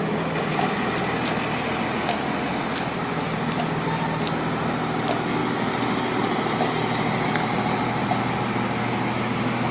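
Steady city street background: a low, even hum of traffic and nearby machinery, with a few faint clicks scattered through it.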